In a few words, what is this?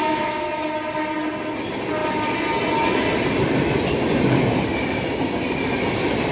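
train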